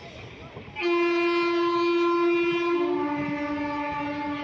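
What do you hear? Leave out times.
WAP-4 electric locomotive's air horn sounding ahead of the moving train, over the running noise of the coaches.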